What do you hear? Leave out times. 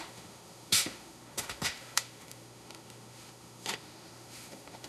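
A screwdriver prying the brake pads back in a 2003 Chevy Tahoe's front brake caliper: scattered metal clicks, taps and scrapes.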